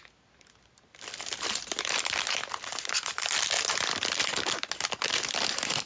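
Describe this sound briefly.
Continuous crinkling and rustling, like plastic or packaging being handled close to the microphone, with many small crackles.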